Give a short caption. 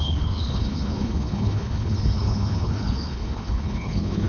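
Wild birds chirping and calling in short, scattered phrases over a steady low rumble of outdoor noise.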